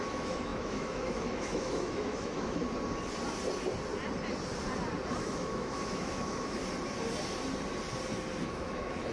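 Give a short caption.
Suburban electric local train running at speed, heard inside the carriage by an open doorway: a steady loud rush and rumble of wheels on the rails, with a thin, steady wheel squeal held through most of it.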